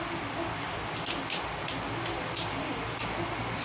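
About six light, sharp plastic clicks at uneven spacing over a faint steady hiss: spinning tops and their launchers being handled and clicked together off to the side.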